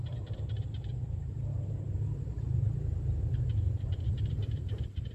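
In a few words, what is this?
frog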